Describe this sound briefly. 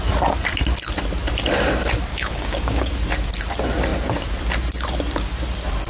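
Close-miked eating sounds: chewing and biting naan, curry and samosa.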